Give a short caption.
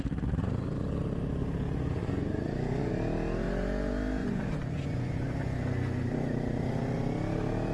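Kawasaki Ninja 400 parallel-twin engine accelerating hard through the gears.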